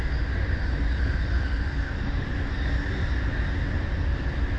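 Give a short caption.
JR Musashino Line electric train running at speed, heard from inside the passenger car: a steady low rumble with a steady higher ring over it, as the train crosses a steel truss bridge.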